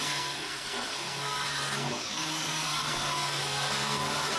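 Angle grinder grinding into the steel of a car body shell: a steady whine over a harsh rasp, its pitch wavering as the disc bites, easing off in level about a second in.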